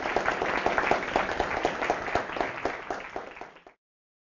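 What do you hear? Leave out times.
An audience applauding.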